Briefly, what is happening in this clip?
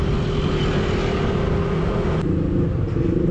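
Yamaha NMAX scooter's single-cylinder engine running steadily under way, heard from the rider's position with wind rushing on the microphone.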